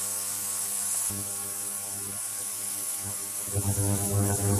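Kemet Gem 25-litre ultrasonic cleaner running, its tank of cleaning fluid giving a steady electrical hum with a high hiss above it. The hum grows louder about four seconds in.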